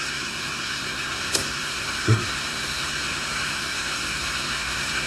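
Small hand torch flame hissing steadily as it heats a thermocouple, with a light click and a soft knock about one and a half seconds in.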